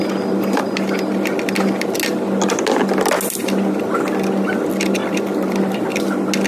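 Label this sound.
hand tools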